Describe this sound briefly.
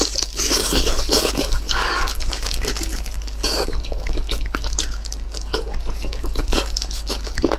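Close-miked eating of kiln-roasted chicken: biting and chewing, with the meat pulled apart by gloved hands, making a dense run of small clicks and smacks.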